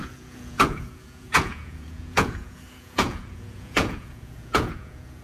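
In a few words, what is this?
hammer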